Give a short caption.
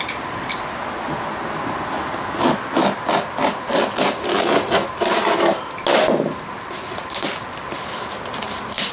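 A hand-held blade trimming overhanging veneer along the edge of a panel bonded with contact cement.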